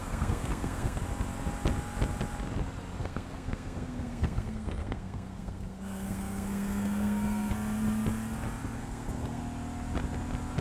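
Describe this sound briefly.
In-cabin sound of a BMW E46 race car's straight-six engine running hard at racing speed, mixed with wind and road noise.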